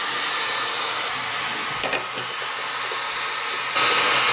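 Heat gun blowing hot air steadily onto the plastic intake port of a cyclone to soften it so the band clamps can shrink it smaller. A couple of light clicks about two seconds in; about four seconds in it gets louder, with a steady whine.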